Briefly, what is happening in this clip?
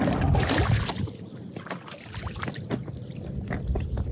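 Water splashing and sloshing in the shallows at a lake's edge as a fish is released and swims off.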